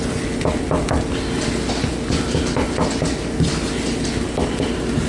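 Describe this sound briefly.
Spatula scraping and tapping against a nonstick wok while scrambling eggs.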